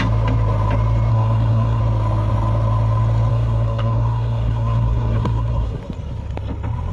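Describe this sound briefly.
JCB 3DX backhoe loader's diesel engine running steadily as the machine drives over rough, rutted mud, with a few sharp metallic clanks from the machine.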